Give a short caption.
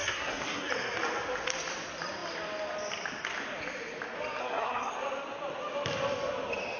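Indistinct voices mixed with repeated short knocks and clatter, echoing in a large room.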